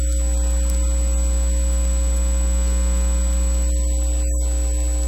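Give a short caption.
Steady electrical mains hum with a thin, high, steady whine above it.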